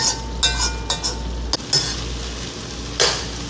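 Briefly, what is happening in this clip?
Metal spoon stirring cabbage and potatoes in a stainless steel pan.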